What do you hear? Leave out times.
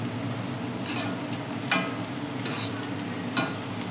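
Sliced onions frying in hot oil in a kadai, a steady sizzle, while a wire-mesh strainer ladle stirs them and scrapes and clicks against the pan at irregular moments.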